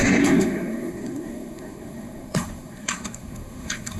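A K04 firecracker exploding under a white bowl: one loud bang with a short echoing decay. Two sharp knocks follow about two and a half and three seconds in, then light crunching footsteps on dry ground.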